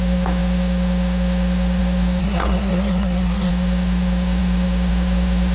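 Steady low electrical hum, with two faint clicks of a knife cutting a strawberry: one about half a second in, and a slightly louder one a little before the middle.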